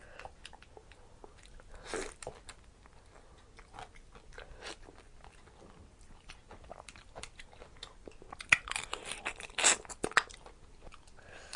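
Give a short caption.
Eating sounds of a person chewing prawn curry and rice eaten by hand.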